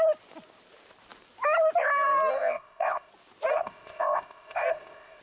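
Beagle hound baying while trailing a rabbit: a run of short bays with one longer drawn-out bawl about two seconds in.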